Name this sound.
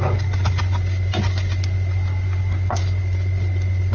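fork and spatula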